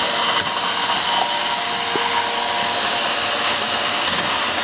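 Cordless drill running steadily, spinning the ceramic burrs of a Hario hand coffee grinder through a socket on its shaft nut, grinding coffee beans.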